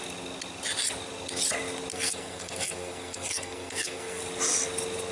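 A Victorinox Dual Sharpener drawn in short strokes along the edge of a Frost 162 knife, resharpening the blade: about fifteen quick, high scrapes at an uneven pace, with one longer stroke near the end, over a faint steady hum.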